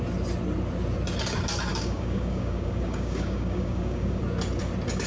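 Short clattering clicks of serving-thread spools being handled on a wall rack, a cluster about a second in and another near the end, over a steady low hum.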